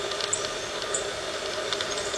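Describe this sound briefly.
A river flowing steadily over a shallow riffle.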